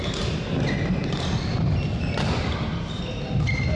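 Badminton rackets striking shuttlecocks on nearby courts: sharp cracks about once a second, with a few short high squeaks of court shoes on the floor mats, over the low hum of a large hall.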